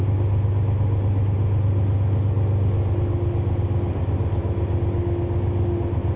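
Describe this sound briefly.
W.G. Bagnall 0-6-0 diesel-mechanical shunter's engine heard from inside its cab, running steadily under power with a low drone as the locomotive moves.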